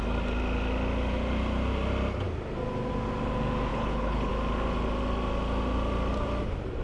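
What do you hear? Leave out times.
Motorcycle engine accelerating, its pitch climbing steadily.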